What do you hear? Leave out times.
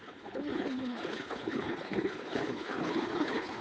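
Many fish thrashing and splashing in a hauled fishing net in shallow water: a busy, irregular splashing.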